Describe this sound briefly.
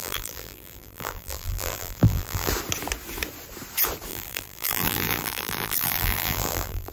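Ferro rod scraped with a steel striker over a tinder bundle to throw sparks.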